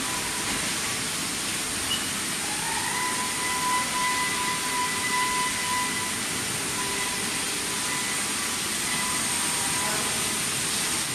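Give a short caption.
Vertical CNC machining center running: a steady, even hiss and hum from the machine.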